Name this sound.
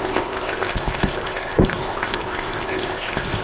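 hose water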